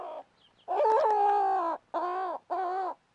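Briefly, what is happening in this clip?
Hens clucking and chicks peeping.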